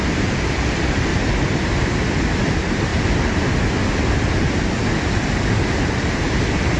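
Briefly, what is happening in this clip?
A large waterfall rushing steadily and loudly as heavy white water plunges into a rocky gorge.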